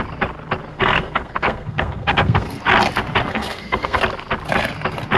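Footsteps crunching on a gravelly tarmac lane, a few short irregular steps about once or twice a second.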